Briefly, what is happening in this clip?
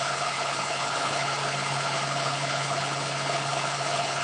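Cooling fans of an FMT-1000H 1 kW FM transmitter spinning up after power-on. A steady rush of air grows slowly louder, with a faint whine that rises gently in pitch.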